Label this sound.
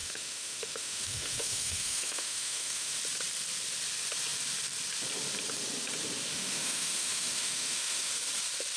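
frying onions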